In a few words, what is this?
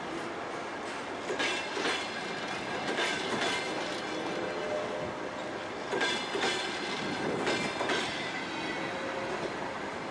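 train wheels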